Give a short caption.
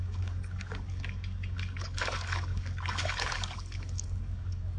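Water splashing and trickling in two irregular spells, over a steady low hum.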